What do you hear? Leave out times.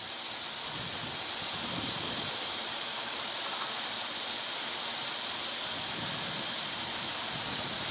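Steady, high-pitched, finely pulsing insect buzz over outdoor background noise.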